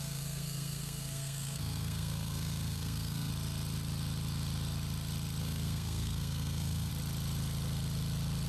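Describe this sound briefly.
Engine running steadily at an even pitch.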